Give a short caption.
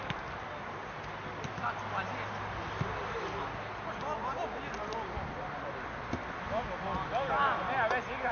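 Open-air football pitch ambience: distant, indistinct voices of players and onlookers calling out over a steady background murmur.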